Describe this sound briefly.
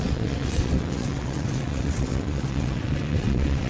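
Enduro motorcycle engines revved in quick repeated blips.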